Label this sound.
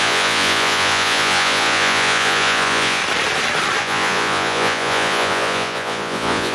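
firecrackers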